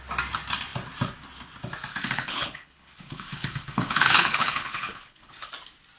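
Hand-cranked pasta machine rolling a sheet of polymer clay through its steel rollers: two spells of clicking and rubbing, each about two seconds long, with a pause between.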